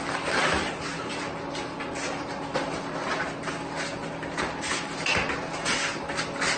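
Scattered soft taps and scuffs of a person's footsteps and a young dog's paws moving across the floor, over a steady low hum in the room.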